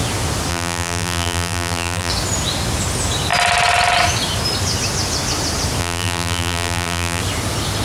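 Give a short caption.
A woodpecker drumming.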